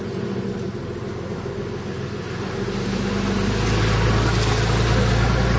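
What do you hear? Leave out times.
Four-wheel-drive vehicle's engine running at low speed through a shallow creek crossing, heard from inside the cab.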